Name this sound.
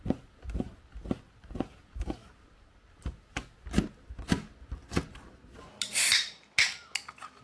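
knife chopping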